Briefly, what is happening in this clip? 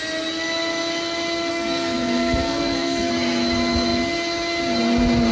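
Brushless RC ducted-fan motor spinning an Audi A4 turbocharger's compressor wheel in a 3D-printed housing.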